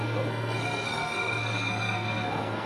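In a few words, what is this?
fire engine bell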